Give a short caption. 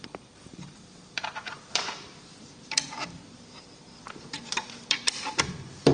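Brass plugs of a plug-type resistance box being pulled out and pushed back in by hand while setting its resistance: a run of irregular small metallic clicks and taps.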